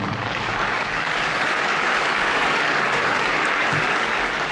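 Theatre audience applauding in a steady, dense ovation that fades out near the end.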